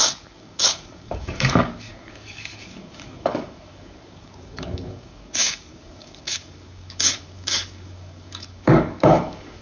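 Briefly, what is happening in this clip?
Hoppe's 9 lubricating oil aerosol spraying through its red extension straw into an old pellet gun's action in short hissing squirts, about nine in all. A few louder knocks come between them.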